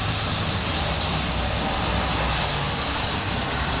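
Motor vehicle going by: steady engine hum and road hiss that swells in, holds evenly for several seconds, then eases off.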